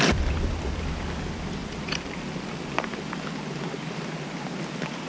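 Small stream trickling, which cuts off abruptly a moment in. After that there is only a faint, quiet forest background with a few soft clicks.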